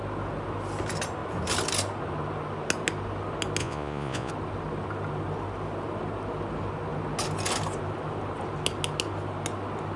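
Scattered light clicks and taps of small plastic toy kitchen pieces being handled and set down on a hard surface, over a steady low hum.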